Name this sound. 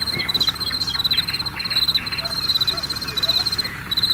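cricket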